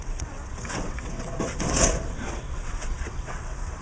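Wire rabbit cage rattling and clicking as it is handled, with a louder clatter about two seconds in.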